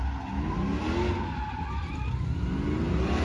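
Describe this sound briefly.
Pickup truck doing a burnout: the engine revs hard, its pitch climbing and dropping again several times, over the steady hiss and squeal of spinning tyres.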